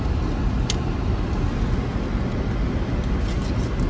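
Steady low rumble of a car driving, heard from inside the cabin, with one sharp click about a second in.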